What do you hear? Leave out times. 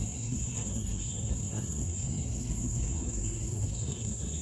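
Outdoor ambience: a steady high-pitched insect drone over a low rumble of background noise.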